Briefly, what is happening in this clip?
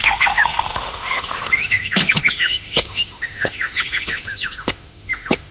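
Woodland birds chirping and calling, many short rising and falling chirps with scattered sharp clicks.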